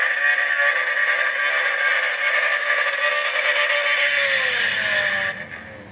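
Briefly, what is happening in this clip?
Car engine held at steady high revs.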